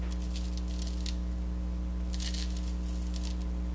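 Plastic bag crinkling and rustling in two short bouts, the first near the start and the second past the middle, as emulsifying wax is scooped out with a spoon. A loud steady electrical hum runs underneath.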